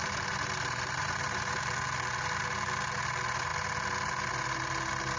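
Miniature model steam engine running fast on compressed air instead of steam: a rapid, even chuffing from the little cylinder over a continuous hiss of air.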